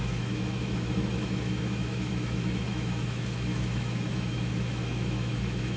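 Steady low hum of a small motor with a faint even hiss.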